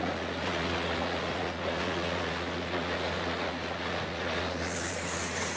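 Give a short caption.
Small motorboat under way: a steady rush of water and spray along the hull over a low, steady engine hum, with wind on the microphone.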